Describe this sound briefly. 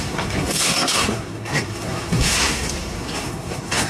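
Thin clear plastic bags crinkling and rustling in short irregular bursts as they are handled and filled by hand.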